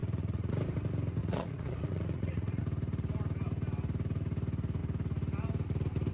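Honda TRX450R quad's single-cylinder four-stroke engine, rebuilt with a 479 cc big bore kit and FCR carburettor, running at a steady idle, with one sharp clack about one and a half seconds in.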